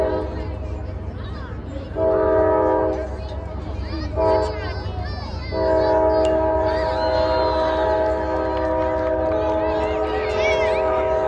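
A multi-tone horn chord sounding four times: a short blast, a longer one, a very short one, then one held for about six seconds, the pattern of a train horn warning at a grade crossing.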